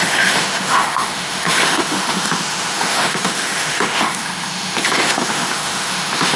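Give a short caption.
Chicken and freshly added diced tomatoes sizzling in a pot as the tomatoes cook down, with scattered sharp clicks over the sizzle.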